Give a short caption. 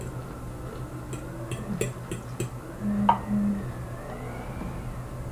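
Metal fork clicking lightly against a plate a few times, with quiet chewing, over a steady low hum.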